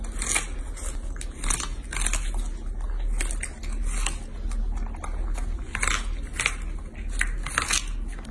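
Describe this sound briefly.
Baby macaques biting and chewing an ear of corn.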